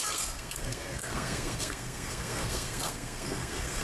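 Steady low machine rumble of a commercial kitchen. A few sharp clicks and knocks come from metal and plastic utensils being picked up and set down on a stainless steel prep table.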